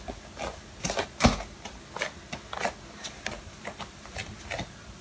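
Bare feet padding and landing on a thin gymnastics mat: scattered soft taps, with light thuds just after the start and about a second in.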